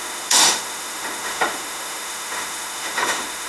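A sharp knock about half a second in, then a few lighter clicks and taps: hands shifting the loosely clamped lead-screw bearing support and motor mount on a home-built CNC router frame.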